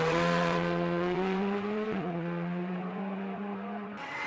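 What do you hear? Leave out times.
Skoda Fabia R5 rally car's turbocharged four-cylinder engine pulling hard at full throttle, its note climbing steadily.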